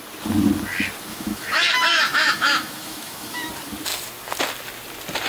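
A bird calls a quick run of about six harsh notes, with a lower, shorter call about a second before it. A few faint knocks come near the end.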